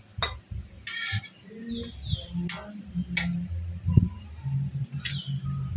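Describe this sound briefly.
Birds chirping in short calls, a few falling in pitch, while a metal ladle stirring chicken in a steel wok clinks against the pan a few times, over a low steady hum.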